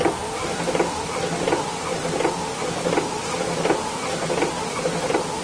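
Clockwork mechanism of a taxidermy automaton running, with a faint, regular tick-tock of alternating stronger and lighter ticks, about three a second.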